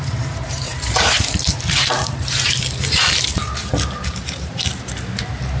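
Hands mixing raw prawns with a chilli, turmeric and salt marinade: faint, irregular soft squishing strokes.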